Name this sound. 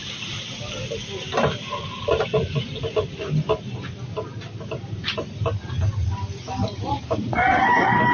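rooster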